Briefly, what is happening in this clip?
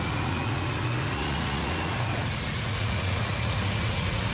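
Supercharged nitromethane-burning Top Fuel dragster V8 idling steadily during a pit warm-up, with a steady high whine over the engine note.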